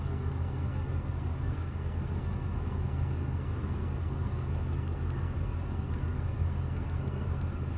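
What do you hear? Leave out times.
Steady low hum inside a car's cabin with the engine running, unchanging throughout.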